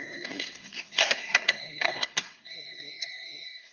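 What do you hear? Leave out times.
Electric coffee grinder being loaded with espresso beans: plastic clicks and rattles as the bean hopper and its lid are handled.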